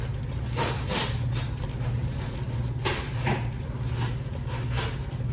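Scattered knocks and rustling as a box of tortillas is handled and opened in a kitchen, over a steady low hum.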